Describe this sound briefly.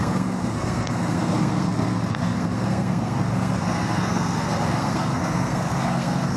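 A drag race car's engine running loudly and steadily in the pits, holding one engine speed throughout.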